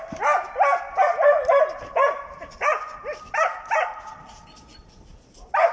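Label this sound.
dog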